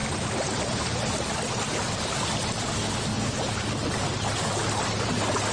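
Ocean waves and surf: a loud, unbroken wash of water noise, with a steady low drone underneath.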